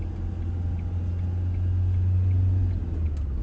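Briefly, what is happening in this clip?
Engine and road noise of a Ford passenger van heard from inside the cabin while driving.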